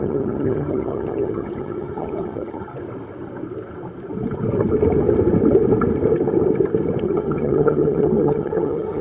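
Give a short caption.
Scuba regulator breathing underwater: long runs of bubbling, crackling exhaust bubbles, broken by short hisses of inhalation, about three breath cycles.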